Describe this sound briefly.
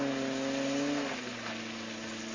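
Small Suzuki SJ-type 4x4's engine revving hard through deep mud.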